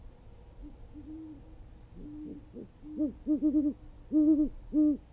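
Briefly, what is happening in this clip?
Great horned owls hooting to each other: a few fainter deep hoots.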